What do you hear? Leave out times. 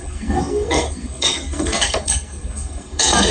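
Several sharp clinks and knocks at irregular intervals.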